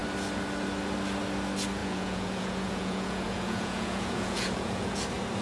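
Steady hum of running refrigeration machinery, a compressor and fan, with one low tone, and a few faint short ticks.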